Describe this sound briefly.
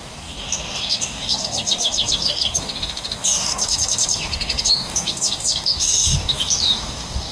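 Songbirds singing in spring woodland: phrases of rapid, high-pitched twittering and trills, with short pauses between them.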